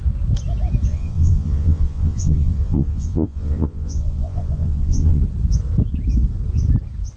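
Wind rumbling on the microphone of an outdoor recording, with short high bird chirps repeating about every half second and a few sharp knocks in the middle.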